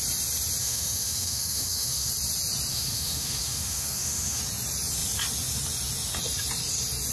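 Steady hiss of compressed air bleeding out of an FX Wildcat MK3 PCP air rifle's reservoir through its loosened pressure gauge while the gun is being degassed. A few light clicks of metal parts being handled come a little past the middle.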